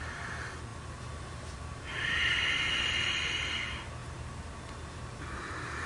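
A yoga practitioner's slow, audible breaths moving between poses: three long hissing breaths, the middle one the loudest, over a faint steady low hum.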